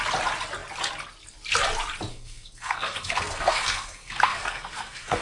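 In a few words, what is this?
water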